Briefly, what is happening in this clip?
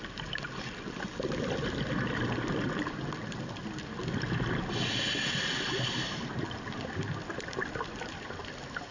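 Scuba diver breathing underwater.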